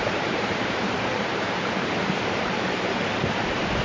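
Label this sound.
ambient noise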